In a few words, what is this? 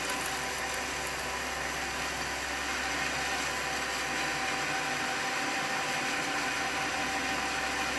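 metal lathe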